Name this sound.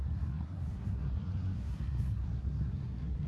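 wind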